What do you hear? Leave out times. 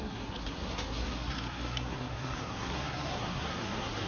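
Steady rumble of a road vehicle, with an engine hum whose pitch shifts slightly now and then.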